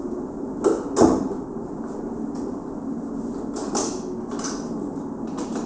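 A few sharp knocks and clicks, the loudest two close together about half a second in and another about three and a half seconds in, over a steady low hum.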